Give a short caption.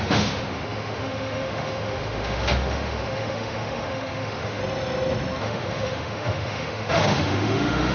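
Side-loading garbage truck collecting a wheelie bin: diesel engine running with a hydraulic whine as the automated arm lifts and tips the bin, knocks as the bin is emptied and set back down, and an air-brake hiss.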